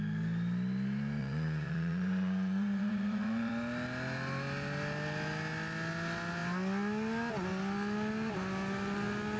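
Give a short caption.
2023 Yamaha XSR900's three-cylinder engine through an SC-Project exhaust, ridden at steady revs with a few brief dips.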